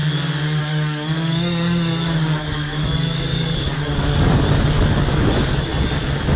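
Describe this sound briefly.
Multirotor drone's electric motors and propellers buzzing close to the onboard camera, their pitch wavering up and down as the flight controller changes motor speeds.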